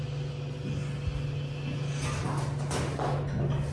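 Otis Hydrofit hydraulic elevator running, heard from inside the car: a steady low hum, with a few short knocks and rattles about two and three seconds in.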